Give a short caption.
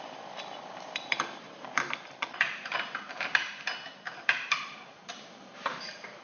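Metal and plastic parts of an electric coffee grinder being handled and fitted together by hand: irregular clicks, clinks and light knocks.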